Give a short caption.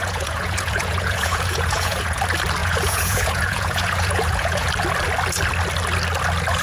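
Shallow water flowing and trickling steadily, with a few brief crunches from chewing grilled eel.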